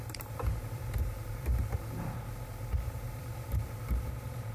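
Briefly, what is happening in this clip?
Steady low hum with faint steady tones above it, and a few clicks from a computer keyboard and mouse.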